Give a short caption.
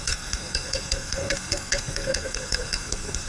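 Close-miked scratching and tapping on small objects.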